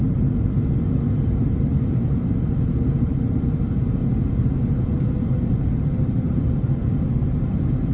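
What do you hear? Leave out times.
Steady cabin drone of an Airbus A330neo in flight: an even, loud low rumble from its Rolls-Royce Trent 7000 engines and the airflow.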